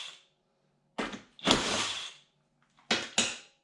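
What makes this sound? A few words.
impact driver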